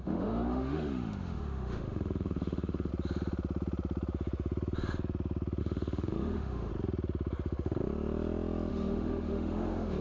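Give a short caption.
Honda dirt bike engine revving up and dropping back again and again under hard throttle while climbing a steep, rough hill.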